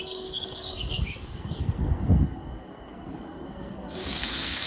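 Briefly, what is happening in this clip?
Angle grinder with a thin cutting disc cutting through a metal bar held in a vise.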